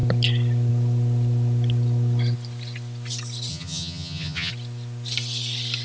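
Steady electrical mains hum with a stack of evenly spaced overtones, which drops sharply in level about two seconds in. Faint clicks and soft rustles sound over it.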